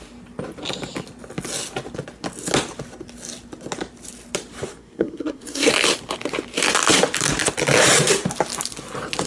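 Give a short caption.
A cardboard shipping box being opened by hand: tape and packing material tearing and crinkling in noisy bursts.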